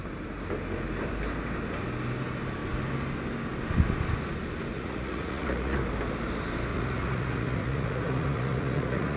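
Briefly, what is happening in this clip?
Heavy diesel engines running steadily.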